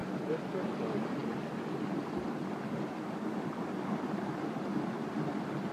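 Steady rushing of a shallow river running over rocks and riffles, with a faint murmur of voices in the background.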